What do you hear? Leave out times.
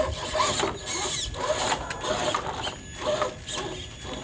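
Traxxas TRX-4 Sport RC crawler's electric motor and gearbox whining in short bursts that rise and fall in pitch as the throttle is worked, with knocks and scrapes of its tyres and body on hard plastic toys as it climbs over them.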